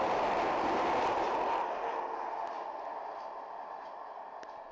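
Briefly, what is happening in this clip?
A freight train hauled by a class 66 diesel locomotive passing close by at speed.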